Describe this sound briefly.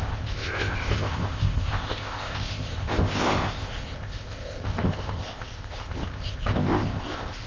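Wind rushing on the microphone over the sound of a small boat trolling through waves.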